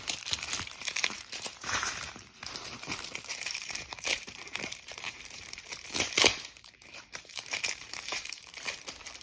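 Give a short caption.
Clear plastic packaging crinkling as it is handled and pulled open, in irregular bursts of crackle throughout.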